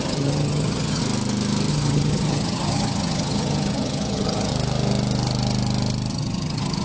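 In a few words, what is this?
lawn mower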